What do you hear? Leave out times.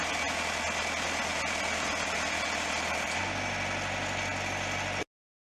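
The 48 hp Yanmar diesel engine of a tracked post driver, running steadily.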